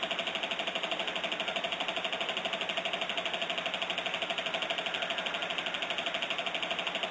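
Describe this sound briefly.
Single-cylinder spark-ignition model engine running steadily, with a fast, even beat and a constant hum.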